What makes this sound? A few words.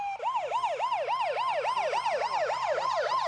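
fire engine siren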